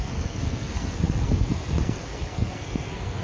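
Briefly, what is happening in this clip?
Air buffeting the microphone: a steady, uneven low rumble under a hiss, with faint rustling.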